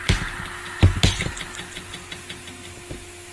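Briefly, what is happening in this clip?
Typing on a computer keyboard in two fast bursts of key clicks, with a few single clicks in between, over a steady electrical hum.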